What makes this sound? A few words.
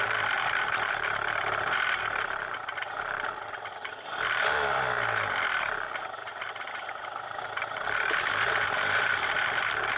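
dirt bike engine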